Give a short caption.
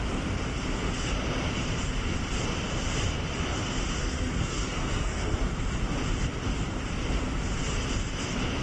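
Jet ski running steadily at speed across the water: a constant engine drone mixed with the rush of water and spray.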